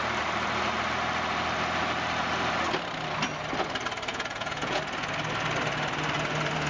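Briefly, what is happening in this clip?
Swaraj 855 and Mahindra 605 diesel tractors running hard under load in a tractor tug-of-war, with a heavy, rattling engine note.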